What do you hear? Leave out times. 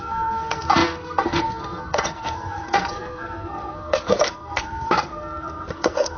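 A metal spoon scrapes and clinks against stainless steel cookware as stir-fried food is spooned out onto a platter. The clinks come irregularly, about a dozen of them.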